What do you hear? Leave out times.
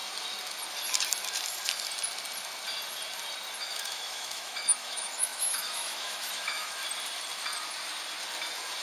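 Märklin HO-scale model train rolling along metal track, a steady rolling hiss from the wheels on the rails.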